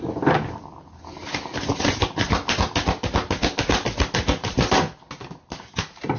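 A deck of oracle cards shuffled by hand: a quick run of crisp card flicks for about three seconds, then a few single snaps as a card is drawn and handled.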